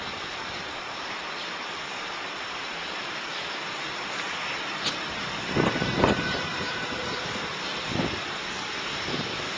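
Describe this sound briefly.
Steady, even buzz of a swarm of insects around the trees, with a few brief louder rushes scattered through it.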